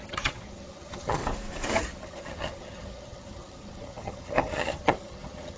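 Scattered light clicks and taps, with a brief scraping rustle about one and a half seconds in: cables being handled and the plastic back cover of a Huion Kamvas 22 Plus pen display being fitted back on.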